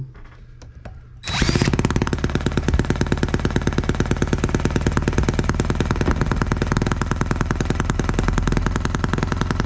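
Model H73 single-cylinder engine, converted to burn alcohol, started cold by spinning its flywheel with a cordless drill: after a brief drill whir about one and a half seconds in it catches and runs on its own with a fast, even popping beat, firing every stroke rather than hit-and-miss.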